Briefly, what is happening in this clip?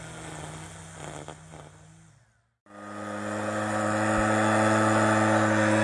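A Ryobi 40V battery string trimmer whirs as it cuts grass.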